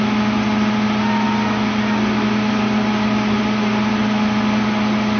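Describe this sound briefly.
Tidylife air fryer running: the steady hum of its fan and heater, with a low steady tone.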